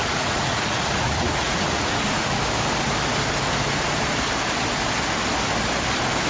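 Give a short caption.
Rows of small fountain jets splashing steadily into a shallow pool: an even, unbroken wash of falling water.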